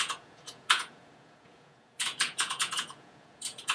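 Typing on a computer keyboard: quick runs of keystrokes, a lone keystroke about half a second in, a pause of about a second, then two more runs.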